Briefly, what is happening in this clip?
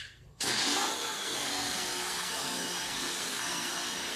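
Pressure washer rinsing soap off a truck panel: a steady hiss of high-pressure spray over the pump's motor hum.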